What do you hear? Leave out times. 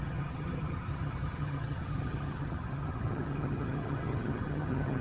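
Tram rolling along the track, heard from inside the car: a steady low rumble of the wheels and running gear.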